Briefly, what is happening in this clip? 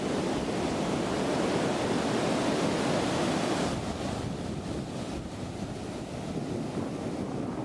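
Ocean surf breaking and washing up the sand, with wind buffeting the microphone.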